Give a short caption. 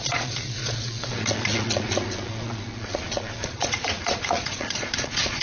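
Green mussel shells clicking and clinking in quick, irregular taps as they are scraped and knocked with knives, over a low steady hum.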